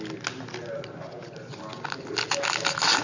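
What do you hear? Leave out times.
Foil trading-card pack wrappers crinkling and tearing as packs are handled and opened by hand, in short irregular bursts of rustling with a faint voice underneath.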